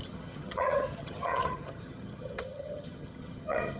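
A dog giving short, sharp yips: three of them, about a second in, half a second later, and near the end, with a faint whine between.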